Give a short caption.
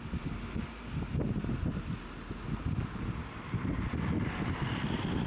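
Wind buffeting the microphone, with cars driving slowly over a level crossing.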